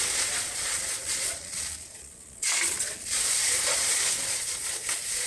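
Plastic crinkling and crackling as a cut plastic bottle and a clear plastic bag are handled, with a sharper, louder crackle about two and a half seconds in.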